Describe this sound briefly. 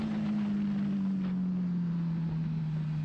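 Honda CBR1000 inline-four motorcycle engine running under way.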